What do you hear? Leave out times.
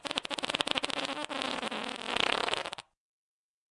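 Fart sound played as a ringtone: a short sharp burst.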